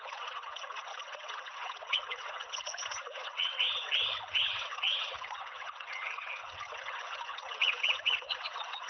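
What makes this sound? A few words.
thrush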